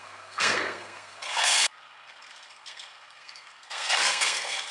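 A refrigerator door being shut, with two short clattering knocks. Then the faint steady hum of an electric fan oven and the scrape of a glass baking dish being pulled out along the oven's wire rack.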